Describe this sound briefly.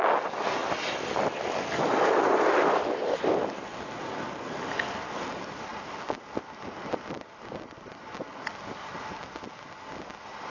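Wind noise on the microphone while cycling.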